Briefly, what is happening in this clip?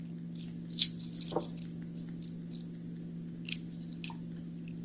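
Hard-boiled eggshell crackling and snapping in short, irregular clicks as the egg is peeled by hand, over a steady low hum.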